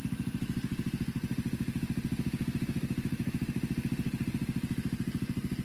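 A Venom X19's 200cc motorcycle engine idling steadily, with an even, rapid putter of about a dozen beats a second.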